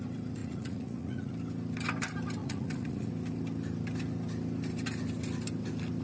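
Steady drone of an engine running, with scattered light metallic clinks and splashes as a steel gearbox gear is washed by hand in a metal basin of fluid.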